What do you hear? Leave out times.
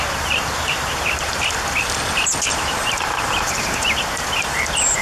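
Anna's hummingbird chirping.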